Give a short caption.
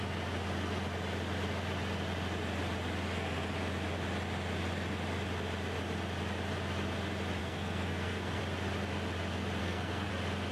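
Ultralight tow plane's engine and propeller running steadily in flight, a loud, even, deep drone heard from inside the cockpit.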